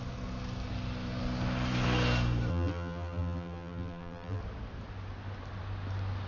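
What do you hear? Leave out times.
Road traffic on a busy street: cars and trucks passing one after another over a steady low rumble.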